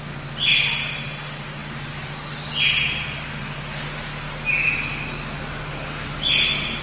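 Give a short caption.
Eurasian otter calling repeatedly.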